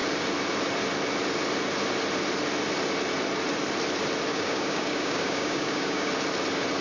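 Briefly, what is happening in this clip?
Helicopter engine and rotor noise heard from inside the cabin in flight: a steady, loud drone with a constant whine held over it.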